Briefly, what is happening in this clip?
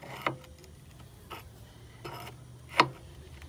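Scattered metallic clicks and clinks of an open-end wrench being fitted onto and turned on the air-line elbow fitting of a truck suspension air bag, loosening it a little at a time.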